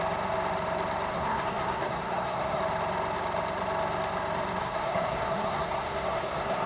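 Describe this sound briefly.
Juki DDL-9000C industrial lockstitch sewing machine running at speed for a hook oil-splash test, with the needle and presser foot off and the hook oiling turned down.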